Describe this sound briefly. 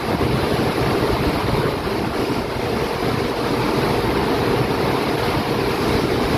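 Churning, rushing water of a ship's wake with wind buffeting the microphone, a steady, unbroken wash of noise. A faint steady hum from the ship runs underneath.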